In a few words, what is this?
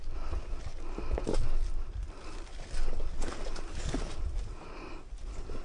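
dirt bike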